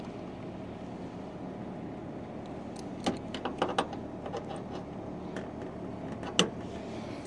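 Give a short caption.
Scattered light metallic clicks and taps as a valve core removal tool is unscrewed from a brass refrigerant service port and the port cap is screwed back on. A steady low hum runs underneath.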